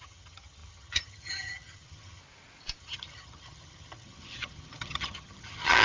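Metal clicks and knocks of pins being fitted into a steel frame, one with a short metallic ring about one and a half seconds in. Near the end, the snail's small 7-horsepower engine starts suddenly and runs with an even, rapid beat.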